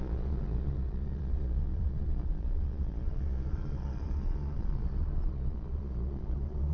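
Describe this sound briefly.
Steady low road and engine rumble of a moving car.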